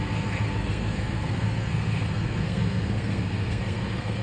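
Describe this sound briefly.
Vehicle being refuelled from a gas-station pump nozzle: a steady low hum.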